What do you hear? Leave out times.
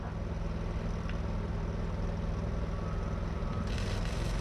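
An engine runs steadily.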